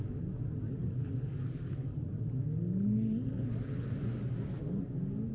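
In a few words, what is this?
waves and boats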